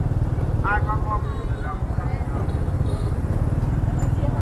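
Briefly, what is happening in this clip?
Busy market street ambience.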